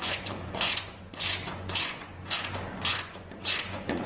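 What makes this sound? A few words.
ratcheting wrench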